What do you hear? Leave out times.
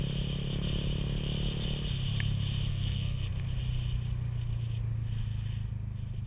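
Motorcycle engine running while riding.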